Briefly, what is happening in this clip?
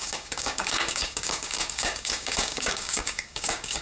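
Oracle card deck shuffled by hand: an irregular run of quick card clicks and flicks, with a few cards dropping out onto the table.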